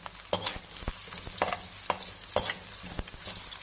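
Sliced onion sizzling in hot oil in a pan as it fries towards light brown, while a spatula stirs it, scraping and knocking against the pan in repeated strokes about every half second.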